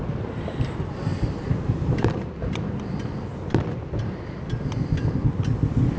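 Aerial firework shells bursting: two sharp bangs about a second and a half apart near the middle, with lighter crackling pops scattered around them.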